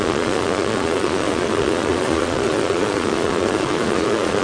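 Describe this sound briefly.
Steady low hiss with a faint hum: room tone, with no distinct handling sounds.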